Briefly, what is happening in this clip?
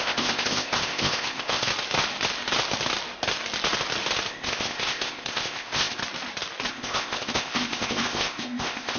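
A string of firecrackers going off in a rapid, continuous crackle of bangs.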